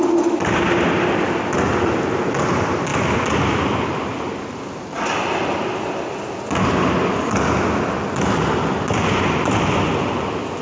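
A basketball strikes the metal hoop with a brief ring, then bounces on the hardwood gym floor about a dozen times at uneven spacing, each bounce echoing through the large empty hall.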